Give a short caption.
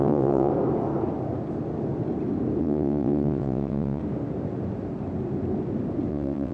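Aerobatic aircraft flying overhead.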